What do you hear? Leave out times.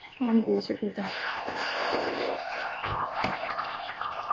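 A spoon stirring thick, ghee-rich bread halwa in a steel pot.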